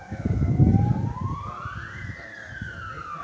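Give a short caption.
Siren sounded to mark the Proclamation moment on Indonesian Independence Day, wailing in slow cycles.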